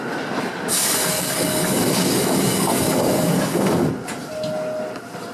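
Odakyu 1000 series electric train running slowly over pointwork, heard from inside the car. About a second in, a loud hiss of escaping air starts suddenly, lasts about three seconds and cuts off abruptly.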